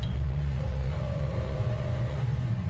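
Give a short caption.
Rock-crawling Jeep's engine running loud and deep, its revs rising and falling slowly as it crawls over boulders.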